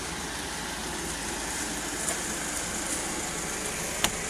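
Toyota van idling, a steady low rumble under an even hiss, with a single sharp click about four seconds in as the door handle is pulled and the latch releases.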